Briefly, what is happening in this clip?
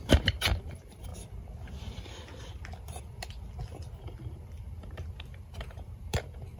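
Handling noise of a phone camera being moved and set down on a concrete floor.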